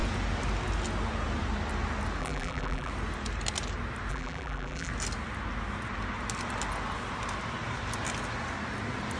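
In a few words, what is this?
engine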